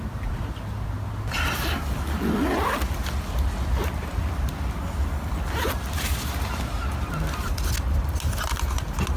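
A camera bag's zip being opened, then camera gear being handled, with several sharp clicks near the end as a lens cap is pulled off a Canon camera.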